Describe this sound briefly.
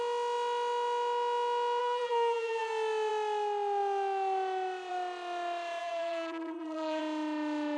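Civil defence siren wailing.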